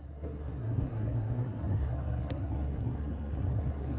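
Low, steady rumble of a car heard from inside the cabin, growing louder about half a second in and then holding level.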